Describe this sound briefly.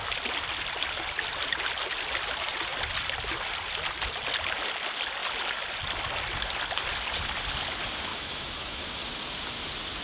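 Floodwater running and pouring, a steady rushing noise.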